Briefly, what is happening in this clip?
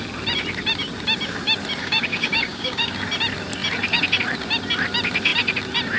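Pied avocets calling.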